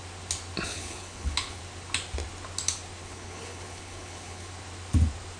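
A few scattered, sharp clicks of a computer mouse and keyboard over a steady low electrical hum, with a soft low thump near the end.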